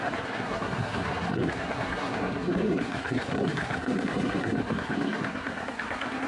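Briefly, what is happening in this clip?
Single-cylinder diesel engine of a Kubota RT140 walking tractor running steadily while hauling a loaded trailer.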